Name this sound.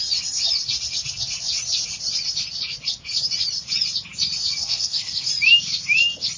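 songbirds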